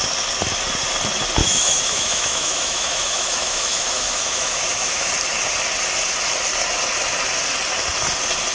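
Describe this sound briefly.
Pineapple chunks simmering in sugar and their own juice in a pot, a steady bubbling hiss.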